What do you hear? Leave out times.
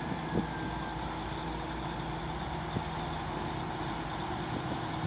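BEML BD80 crawler bulldozer running as it pushes landfill waste with its blade.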